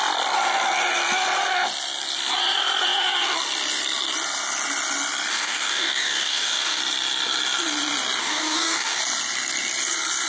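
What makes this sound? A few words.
electric shears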